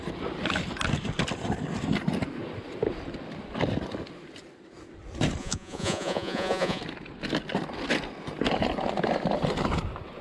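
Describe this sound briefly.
Irregular knocks and clatter over a rumbling, gusty noise.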